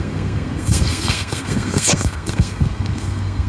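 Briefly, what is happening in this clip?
A pocket calculator being handled close to the microphone.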